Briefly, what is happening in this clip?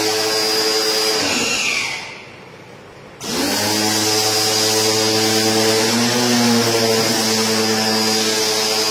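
Electric pressure washer running, with the hiss of its water jet over the motor's steady hum.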